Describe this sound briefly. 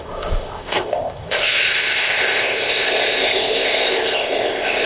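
A steel woodturning tool ground against the turning stone of a Tormek wet sharpener.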